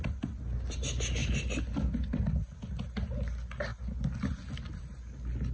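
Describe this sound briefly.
French bulldog puppies scampering and scuffling in play on a hardwood floor.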